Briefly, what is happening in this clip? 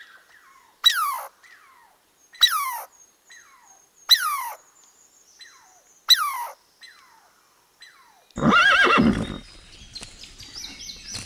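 A run of animal calls.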